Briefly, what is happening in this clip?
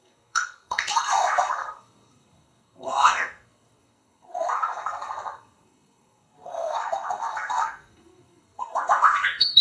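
African grey parrot imitating water: two short clacks.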